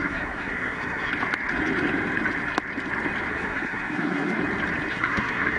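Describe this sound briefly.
Muffled underwater rush of moving water, with irregular low surges and rumbles as the water and the swimmer move around the microphone.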